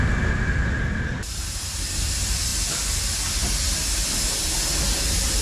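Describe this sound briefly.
Diesel-electric shunter D4106 running, a low engine rumble with a steady high whine.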